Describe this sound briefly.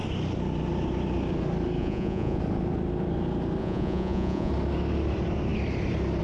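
Onboard sound of a rental kart's small petrol engine running at steady throttle as it laps. Short high squeals come several times, from tyres sliding in the corners.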